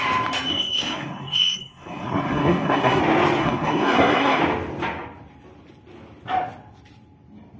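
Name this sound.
chaffer sieve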